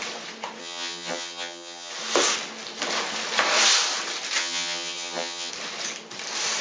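Cardboard packaging pulled apart by hand: flaps torn and folded open and the box scraping and knocking on a wooden tabletop, with loud rustles about two and a half and three and a half seconds in. Plastic wrap crinkles as the wrapped parts inside are handled.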